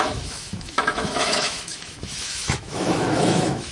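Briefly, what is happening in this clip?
Push broom swept over a roofing membrane laid on a plywood roof deck: several rough scraping strokes.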